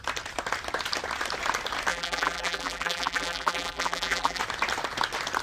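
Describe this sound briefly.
A small audience clapping.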